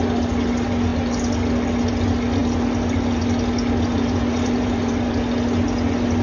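Steady rushing background noise with a constant low hum running under it, unchanging and with no distinct knocks or clicks.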